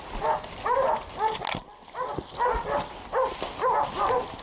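Hunting dogs barking over and over, about two barks a second, baying at a wild boar they are holding in its bed. A single sharp snap cuts in about one and a half seconds in.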